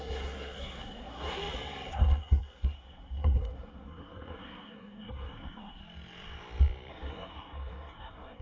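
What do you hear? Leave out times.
Irregular low rumbling buffets on the camera microphone, with muffled voices.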